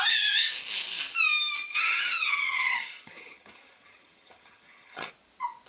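A seven-month-old baby squealing happily in high-pitched, gliding cries that fall in pitch, lasting about three seconds. A single brief click follows near the end.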